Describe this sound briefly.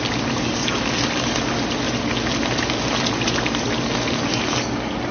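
Masa gorditas frying in hot oil in a pan: the oil sizzling and crackling.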